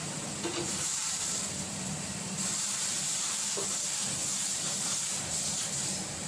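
Dosa batter sizzling on a hot tawa as it is spread outward in circles with a plastic ladle. The hiss grows louder about two and a half seconds in and eases off near the end.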